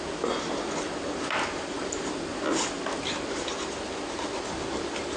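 Kitchen knife scraping and slicing the skin off a whole aloe vera leaf: a soft, scratchy rasping with a few sharp clicks, the loudest about one and a half seconds in.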